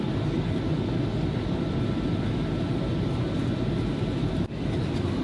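Steady cabin rumble of a Boeing 737NG in flight, from the engines and the air rushing past, heard from inside the passenger cabin, with a faint steady high whine over it. There is a brief dip in the noise, like a click, about four and a half seconds in.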